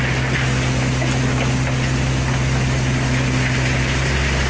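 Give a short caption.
Diesel engine of a Hyundai 17 mini excavator running steadily while it digs.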